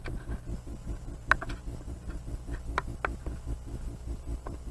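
Several sharp, separate clicks from a small plastic camera light and its switch being handled to turn the light off, over a faint low steady hum.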